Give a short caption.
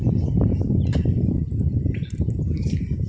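Footsteps knocking on the planked deck of a suspension footbridge, irregular sharp steps from two walkers, over a steady low rumble of wind on the microphone.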